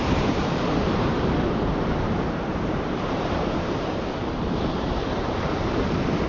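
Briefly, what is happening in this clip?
Ocean surf breaking and washing up the beach, swelling and easing with each wave, with wind buffeting the microphone.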